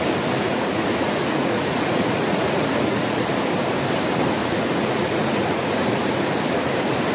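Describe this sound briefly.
Rushing white water of river rapids pouring over rock: a loud, steady roar of churning water.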